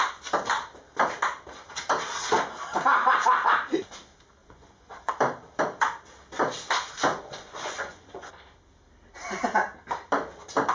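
Table tennis ball clicking quickly back and forth off bats and table in a fast rally, in three runs broken by short pauses about four and a half and eight and a half seconds in.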